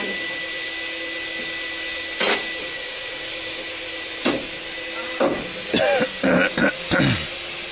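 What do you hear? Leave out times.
Hammer blows on metal truck parts: a few single knocks.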